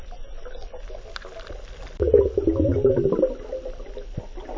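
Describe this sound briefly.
Muffled underwater noise picked up by a camera in a waterproof housing.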